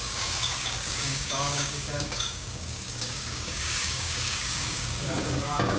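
Food sizzling hard in a hot wok over a gas flame, steady and loud, while it is stirred and turned with metal tongs.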